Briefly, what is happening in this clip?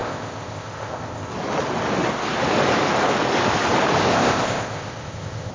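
Surf washing ashore: a rushing noise that swells and falls away.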